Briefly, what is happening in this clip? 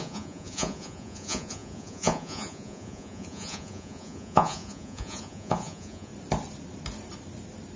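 Cleaver chopping spring onions on a wooden cutting board.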